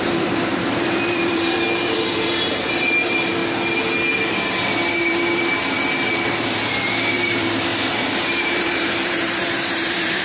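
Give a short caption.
Steady machinery noise in a metal fabrication shop, an even rushing sound with a constant mid-pitched hum that runs unbroken.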